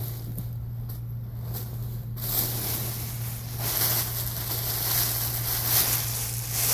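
Tulle dress fabric and plastic packaging rustling and crinkling as a wedding dress is unpacked, getting much louder about two seconds in, over a steady low hum.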